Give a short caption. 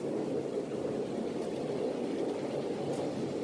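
Miniature railway train running along its track, a steady rumble of wheels on rail heard from a riding car.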